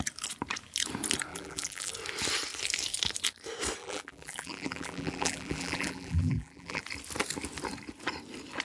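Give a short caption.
Close-miked eating of sauce-coated fried chicken with a thin crisp batter: irregular wet, sticky crunching and chewing.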